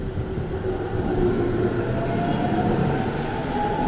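E231 series 500-subseries electric commuter train pulling out of the station, its IGBT-VVVF inverter and traction motors whining up in pitch as it gathers speed, over a steady rumble of wheels on rail.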